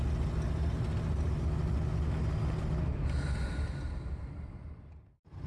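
Motorhome engine and road rumble heard from inside the cab while driving, steady and low. About five seconds in, it fades out to a brief silence and then comes back.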